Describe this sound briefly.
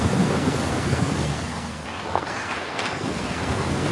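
Water rushing and spraying as a Land Rover Defender 4x4 ploughs through a flooded ford. It starts suddenly and rises and falls in several surges.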